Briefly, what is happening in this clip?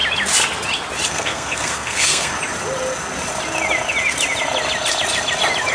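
A bird trilling in rapid series of short repeated chirps.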